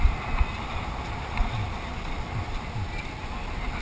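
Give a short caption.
Wind buffeting the microphone of a camera on a moving bicycle, a gusting low rumble, with a faint hiss of tyres rolling on pavement and a few small rattles.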